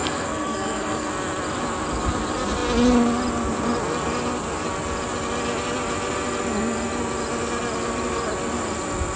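Honeybee colony at the open top bars of a nuc hive, a steady hum with single bees buzzing close past now and then, about three seconds in and again near the end. Many of the bees are fanning to spread the queen's pheromone after her return, giving the colony a raised roar.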